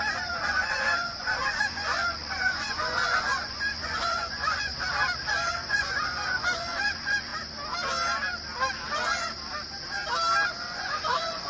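A flock of geese flying overhead, honking continuously with many overlapping calls: kind of noisy.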